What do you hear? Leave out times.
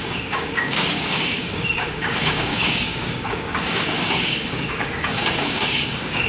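Automatic bag packing machine running.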